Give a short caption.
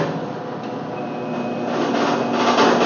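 TDR 15 gantry robot of a Branson ultrasonic cleaning line running a pre-programmed cycle over a steady machine hum.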